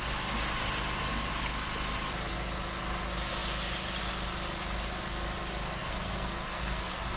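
A steady low mechanical hum, like an engine running close by. A brief hiss comes a little over two and a half seconds in.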